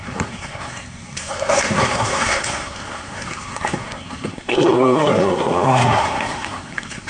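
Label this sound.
boat paddling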